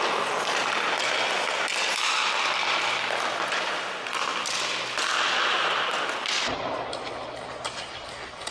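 Hockey skate blades carving and scraping on ice, in hissing bursts that swell about 2 and 5 seconds in, with a few sharp knocks over a steady low rink hum; it drops quieter near the end.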